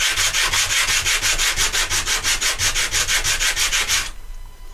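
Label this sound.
sandpaper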